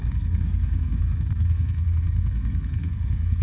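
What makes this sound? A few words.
ATV engine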